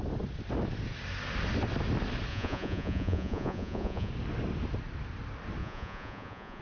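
Wind buffeting the microphone: a loud, gusting low rumble, with a hiss that swells about a second in and fades toward the end.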